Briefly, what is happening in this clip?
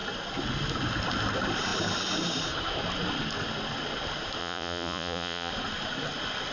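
Muffled underwater noise heard through an action camera's waterproof housing.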